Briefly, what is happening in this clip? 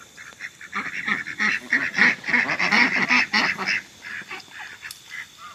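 A flock of domestic ducks quacking.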